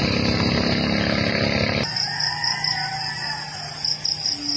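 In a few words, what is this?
rooster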